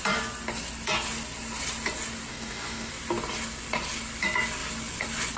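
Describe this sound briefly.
Chopped bacon sizzling in a wide stainless steel pan as it renders its fat.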